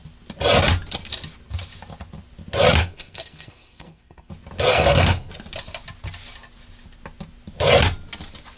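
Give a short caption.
Small sliding-blade paper trimmer cutting through patterned cardstock panels.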